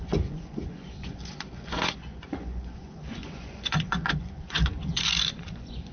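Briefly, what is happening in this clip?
Socket ratchet clicking as it winds the screw of a C-frame ball joint press to push an old steering rack bush out of the subframe.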